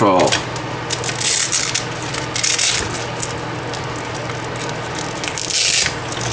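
Nylon hand-grip strap of a Sony CCD-TRV128 camcorder rubbing and scraping against the body as it is worked loose, in a few short rustling bursts over a low steady hum.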